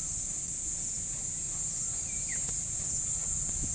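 Insects chirring in one steady, high-pitched drone, with a low rumble underneath.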